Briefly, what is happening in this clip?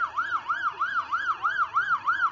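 Several emergency-vehicle sirens sounding at once, slow rising-and-falling wails overlapping a fast warbling yelp.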